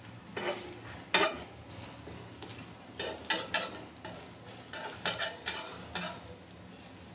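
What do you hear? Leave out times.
A spatula tapping, pressing and scraping against a non-stick frying pan as slices of bread are pushed down into setting egg.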